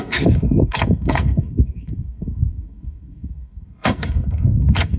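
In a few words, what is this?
air rifle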